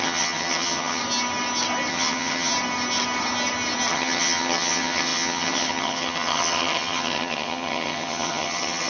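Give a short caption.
An electric woodshop machine runs with a steady whine.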